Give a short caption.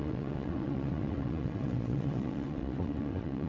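Steady road and engine noise of a moving vehicle, heard from inside its cabin: a low rumble of tyres and engine with faint held engine tones.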